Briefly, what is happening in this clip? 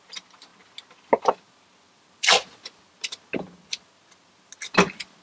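Scattered small clicks and taps of hands handling cardboard pieces, a box knife and a tape roll on a wooden work board.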